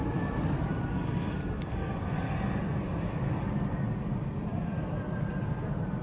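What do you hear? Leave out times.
Jet engines of a departing Airbus A330-300 at climb thrust: a steady, deep rumble that slowly fades as the airliner climbs away.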